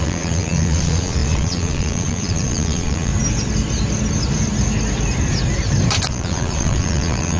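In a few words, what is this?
ambient noise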